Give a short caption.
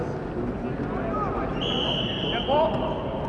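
Players' voices calling and chatting across an open field, with two short, steady, high referee's whistle blasts.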